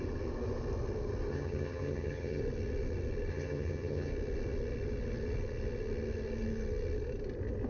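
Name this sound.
vehicle motor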